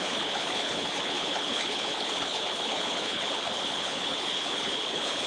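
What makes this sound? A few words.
cap making machine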